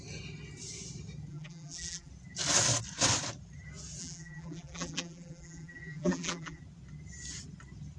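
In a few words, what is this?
handling noise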